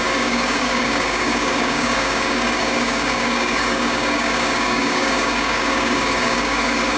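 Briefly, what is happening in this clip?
Home-movie film projector running steadily, its motor and film mechanism giving a continuous, even mechanical sound.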